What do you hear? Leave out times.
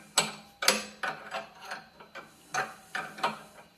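A hand wrench turning the forcing screw of a steel bearing puller in short strokes to draw a bearing out of a drill-press spindle sleeve: irregular metallic clicks and clanks as the wrench bites and is refitted on the bolt head.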